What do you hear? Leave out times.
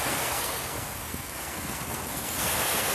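Wind buffeting the microphone of a bike-mounted camera while cycling.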